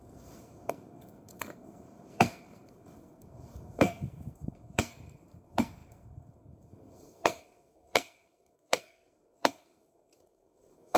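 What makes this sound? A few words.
axe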